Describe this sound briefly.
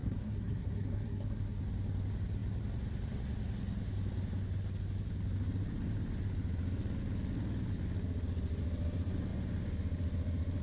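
ATV engines running steadily at low revs: a quad idling close by, with another quad's engine as it wades slowly through deep muddy water. There is a strong, even low hum with no revving.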